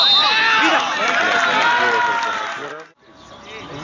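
Several men shouting on a football pitch, their voices overlapping, with a short referee's whistle blast just after the start for a foul. The sound breaks off abruptly about three seconds in.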